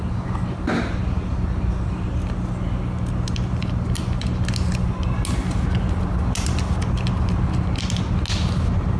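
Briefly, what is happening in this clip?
Small sharp clicks and taps of plastic and metal key-shell parts being handled and fitted together by hand, scattered irregularly.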